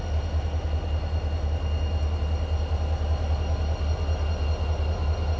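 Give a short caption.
Two diesel-electric locomotives, GM-class GM27 and CLP-class CLP9, moving slowly past with a deep, steady engine throb and steady whine tones.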